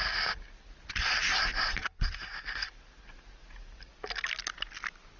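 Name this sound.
camera handling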